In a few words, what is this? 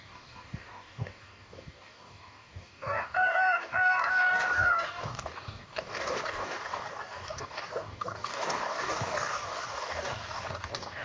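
rooster, fish splashing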